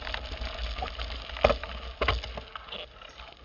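Mountain bike rolling up a gravel road: tyres crunching on the gravel with a few sharp knocks and rattles from the bike. Wind rumbles on the camera microphone and eases off about two and a half seconds in.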